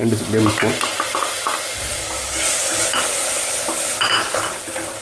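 Wooden spatula stirring and scraping chopped onions frying in oil in an aluminium pressure cooker. A steady sizzle grows louder from about two seconds in, with a few sharp knocks of the spatula against the pan.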